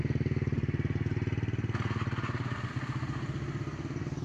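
A small engine, such as a motorcycle's, running close by with a fast, even low pulse, loudest at the start and slowly easing off. Steady rain hiss lies underneath.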